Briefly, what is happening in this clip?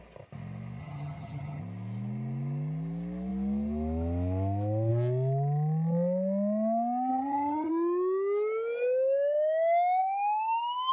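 Test-tone frequency sweep played from cassette through a Sharp GF-575 boombox's speaker.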